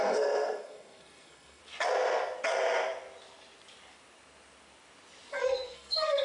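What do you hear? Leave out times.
Bull terrier barking at its own reflection in a water bowl.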